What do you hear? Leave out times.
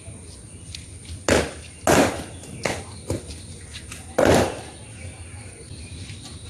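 Leather cricket ball cracking off a cricket bat, with the ball bouncing on the concrete floor.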